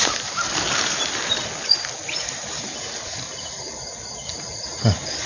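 Night-time insect chorus: a steady high trill of crickets, with a few short chirps over it, a click about two seconds in and a short low falling sound near the end.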